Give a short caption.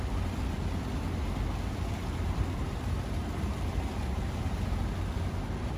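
Steady low rumbling background noise, even throughout with no distinct events.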